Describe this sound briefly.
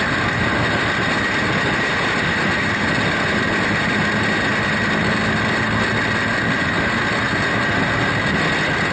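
Engine of a small caged dirt-track race car running steadily at racing speed, heard from a camera mounted on the car.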